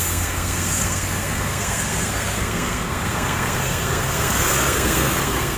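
Wind blowing on the microphone: a steady low rumble with a faint hiss above it.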